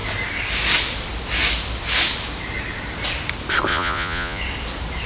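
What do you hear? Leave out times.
Cat eating from a food dish, with a string of short noisy chewing bursts.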